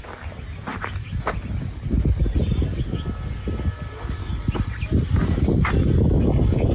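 Steady high-pitched insect chirring in the field, with an irregular low rumble of wind on the microphone that grows louder over the last few seconds.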